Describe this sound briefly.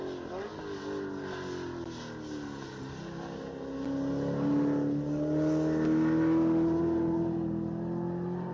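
VT Holden Commodore race car's engine under hard acceleration.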